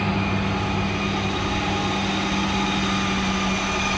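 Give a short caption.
John Deere tractor running steadily under load, driving a rear-mounted 617 disc mower through a heavy stand of sorghum, with a steady high whine over the engine.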